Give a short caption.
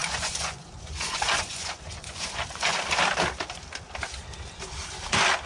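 Plastic bags full of empty aluminum cans rustling and the cans clattering inside as they are lifted and set down, in irregular bursts with a few sharp knocks.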